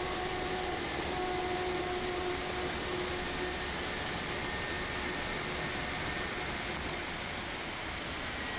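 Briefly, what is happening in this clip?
Steady flight-deck noise of a Boeing 787-9 on the ground after landing.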